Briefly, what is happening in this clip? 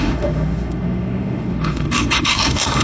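A tin of luncheon meat being opened by its peel-back lid with a small metal key: sharp metal clicks as the lid is hooked and breaks open.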